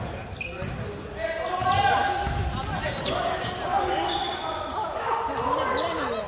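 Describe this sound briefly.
Basketball dribbled on a hardwood gym floor during a game, with players' and spectators' voices echoing around the gymnasium.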